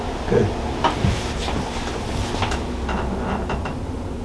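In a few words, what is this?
treatment table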